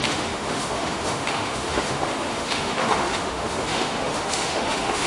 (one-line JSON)
{"title": "cathedrale de cadiz, en el bajo", "date": "2010-07-18 15:20:00", "description": "cathedrale de cadiz, bajo, Kathedrale, Grabkammern, andalucia, schritte, flüstern", "latitude": "36.53", "longitude": "-6.30", "altitude": "22", "timezone": "Europe/Madrid"}